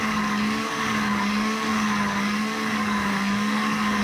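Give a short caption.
Cordless electric drill running steadily with a low battery, spinning a plastic model pin against a small hand file; the motor's hum wavers and slowly drops in pitch.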